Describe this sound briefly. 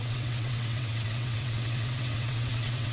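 Frozen seasoning blend of diced onion and peppers poured from its plastic bag into a hot cast iron skillet.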